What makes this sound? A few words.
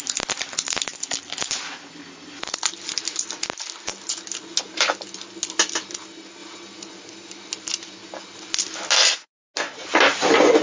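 band saw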